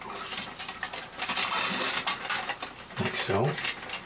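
Light clicks and scrapes of a small tool against the tin-plate body of a vintage toy robot as a metal tab is bent down, with a sharper click about two and a half seconds in. A short murmur from a voice comes near the end.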